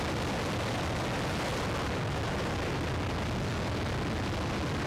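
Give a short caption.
RS-25 liquid-hydrogen/liquid-oxygen rocket engine, a former space shuttle main engine, firing steadily during a ground test: a loud, even rushing noise that holds level throughout.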